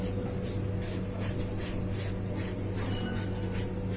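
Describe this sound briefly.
Boiled potato rubbed over a handheld metal grater into a steel bowl.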